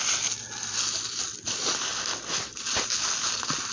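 Plastic bubble wrap being handled and pulled open, crinkling and rustling, with a few sharper crackles, as a wrapped item is unwrapped.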